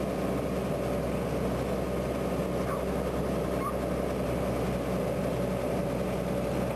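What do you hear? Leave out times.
Engine of the Caterpillar lifting machine running steadily while it holds a bucket with two workers and a hoisted wind-turbine nacelle.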